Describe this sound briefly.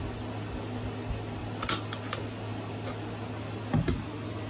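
Handheld metal hole punch clicking as it is squeezed through a book's cover board.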